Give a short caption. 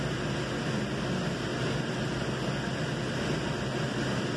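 Valley Metro light-rail car running at speed, heard from inside the car: a steady rumble and rush from the running gear, with a faint whine that glides slowly down in pitch.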